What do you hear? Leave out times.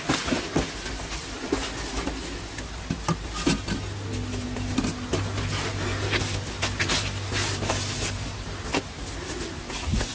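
Stones being handled and set on an earth floor: scattered light scrapes and knocks.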